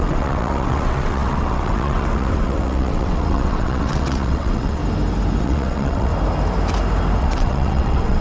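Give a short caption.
Low, steady rumble of a distant diesel-hauled freight train approaching, slowly growing louder.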